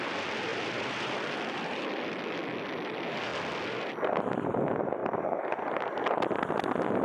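Wind rushing over the microphone of a paraglider pilot in flight, from the airspeed through the air. It runs steadily at first, then about halfway through turns louder and gustier, with crackling buffets on the microphone.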